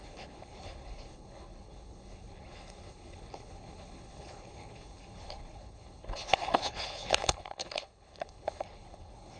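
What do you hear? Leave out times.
Hands handling a round baitcasting reel and rod: a faint steady background for most of the stretch.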